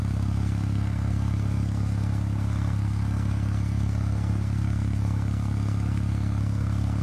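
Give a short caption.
Kawasaki W800 Street's air-cooled parallel-twin engine running through its stock exhaust at a steady cruise, one low exhaust note holding the same pitch throughout with no gear changes or revving.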